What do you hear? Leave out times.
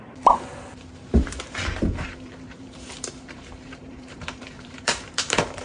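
Kitchen handling sounds.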